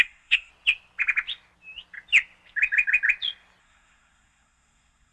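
A small bird chirping: a quick run of short chirps and sharp clicks for about four seconds, then it stops.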